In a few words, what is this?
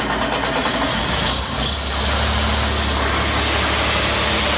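diesel engine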